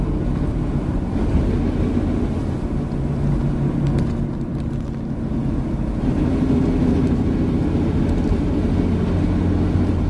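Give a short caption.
Nissan Patrol Y60 driving at a steady speed, its engine droning evenly with road noise, heard from inside the cabin.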